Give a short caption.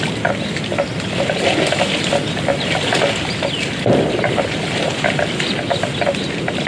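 Water buffalo grazing close by, tearing and chewing grass in many short crunching clicks.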